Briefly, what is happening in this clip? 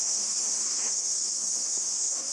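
A steady, high-pitched chorus of insects chirring without pause, with a fainter wash of waves swelling and fading beneath it a few times.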